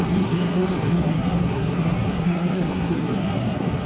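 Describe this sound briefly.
Diesel engine of a crawler excavator running steadily as it digs rock to load a tipper truck.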